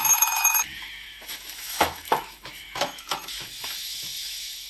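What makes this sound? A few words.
alarm clock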